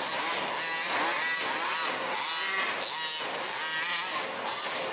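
Several 1/5th-scale RC cars' small two-stroke petrol engines racing together, overlapping as each revs up and down through the corners and straights.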